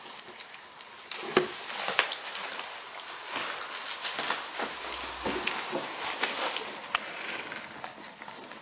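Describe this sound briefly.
A Tibetan terrier mother licking her newborn puppies: irregular wet licking and smacking clicks.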